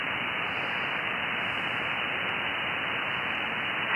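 Receiver hiss from an Icom IC-7610 tuned to lower sideband on the 20-metre amateur band, thin and cut off sharply at the top by the narrow receive filter. A quick rising chirp at the very start as the tuning passes over a signal, and a garbled single-sideband voice comes up near the end.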